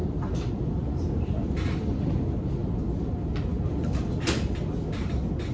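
Classroom room noise: a steady low hum with a few soft clicks and rustles scattered through it, one a little louder about two-thirds of the way in.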